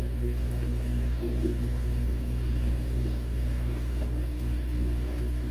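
Aquarium sponge filter bubbling steadily as air rises through its lift tube, over a steady low hum.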